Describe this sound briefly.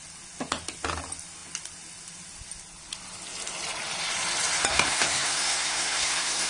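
Chopped onions frying in oil in a steel kadai, sizzling softly.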